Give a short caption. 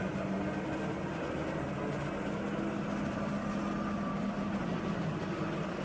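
New Holland CR8.80 combine harvester's engine running steadily as the machine drives along a road past the camera.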